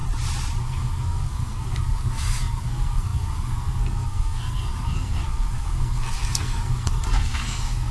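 Steady low background hum with a few faint scattered clicks and two brief soft hisses.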